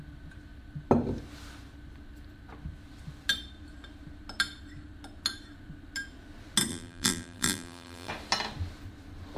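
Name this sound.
spoon in mug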